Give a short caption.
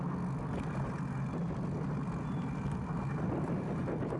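Mountain bike rolling along dirt singletrack, heard through a rider-mounted camera: steady wind rumble on the microphone over the tyre and trail rattle.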